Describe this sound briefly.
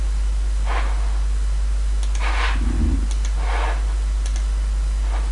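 Steady low mains hum with a few faint computer mouse clicks and about six short, soft breaths close to the microphone.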